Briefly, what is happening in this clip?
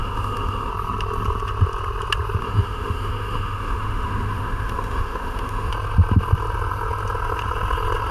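Underwater ambience picked up by a camera in its waterproof housing: a steady low rumble with a faint steady hum over it, broken by a few dull knocks.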